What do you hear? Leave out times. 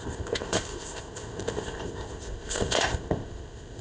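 Tarot cards being drawn from the deck and laid down on a cloth-covered table: scattered light clicks and taps.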